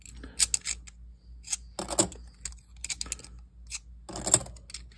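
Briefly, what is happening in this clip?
Kennedy half dollars clinking against one another as they are flipped one at a time and set on a stack.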